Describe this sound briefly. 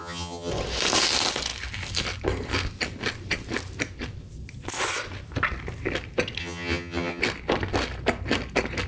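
Close-miked crunching and chewing of a Cheetos-crusted corn dog, its crushed-Cheetos coating crackling in the mouth. A few louder crunches stand out among steady chewing.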